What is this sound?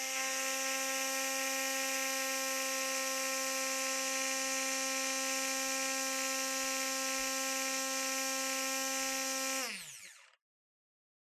Sound effects > Objects / House appliances
blender motor mode 1
A blender spinning at the speed 1. Recorded with Zoom H6 and SGH-6 Shotgun mic capsule.
blender, blending, kitchen, motor